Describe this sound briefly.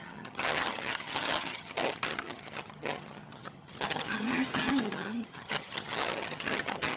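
Plastic snack-pack bags and trash bags crinkling and rustling, with cardboard boxes shifting, as they are handled and pulled about inside a dumpster. The crackles come in irregular bursts.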